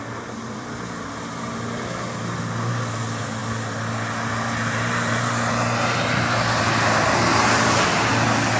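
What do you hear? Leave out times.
A 4x4 SUV's engine running steadily as it drives through shallow water, with the hiss of water splashing and spraying from its wheels.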